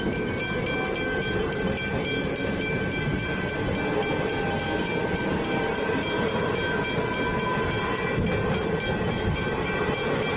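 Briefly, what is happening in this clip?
Westinghouse Hybrid level-crossing bells ringing continuously in rapid, evenly spaced strikes while the boom gates are down. A suburban electric train approaches and rumbles through the crossing.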